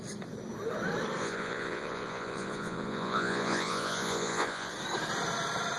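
Electric RC monster truck (Traxxas E-Maxx with a 2050kv brushless motor on a Tekin RX8 speed controller) running on asphalt: a motor and gear whine that rises and falls in pitch with the throttle, climbing steeply about three seconds in, over tyre noise.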